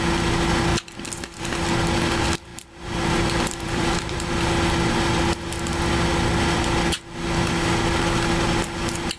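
Close-up crunching and chewing of a hard, crunchy mango candy, in loud crackly stretches with brief pauses between bites, over a steady low hum.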